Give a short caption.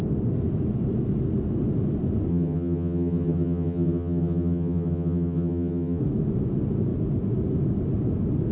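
Steady low rumble inside the cabin of a Boeing 787-9 airliner, the engines and airflow heard from a window seat, unchanged throughout.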